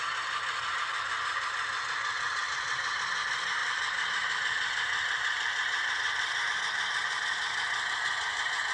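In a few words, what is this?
model locomotive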